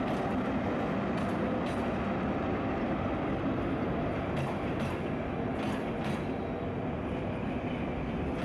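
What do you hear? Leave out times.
BDZ class 45 electric locomotive and its train of passenger coaches rolling past.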